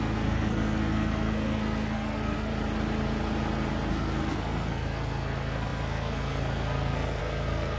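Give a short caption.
Toro Wheel Horse 16-38 HXL lawn tractor engine running steadily.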